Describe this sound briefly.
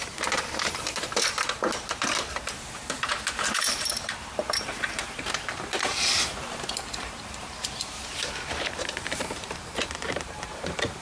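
Irregular clicks, taps and rattles of a screwdriver and plastic interior trim as a Torx screw is driven in and console trim pieces are handled and pressed back into place.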